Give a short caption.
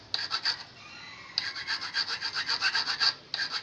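Flat metal file rasping on the steel point and barb of a fishing hook held in locking pliers. It goes in three spells of quick back-and-forth strokes with pauses between them.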